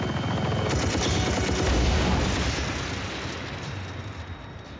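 Sci-fi energy blaster fire and explosions: a dense, rapid barrage of shots and booms that peaks about two seconds in and then fades.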